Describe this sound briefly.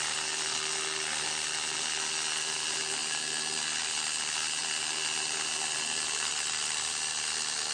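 Needle scaler running steadily, its needles hammering rust and scale off a steel plate.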